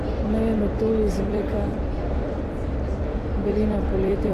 S-bahn Neukölln, Berlin, Germany - reading Pier Paolo Pasolini
reading poem Pošast ali Metulj? (Mostru o pavea?) by Pier Paolo Pasolini
Sonopoetic paths Berlin
4 September 2015, 21:59